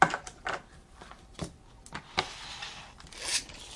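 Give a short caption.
Hard plastic toy parts being handled.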